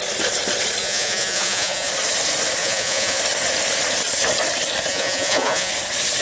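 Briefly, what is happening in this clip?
A hot copper-alloy casting quenched in a can of water, the water hissing and sizzling steadily as it flashes to steam.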